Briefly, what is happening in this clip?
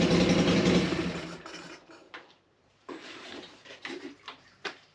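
Harley-Davidson Sportster's air-cooled V-twin engine running at low speed as the motorcycle rolls into a garage.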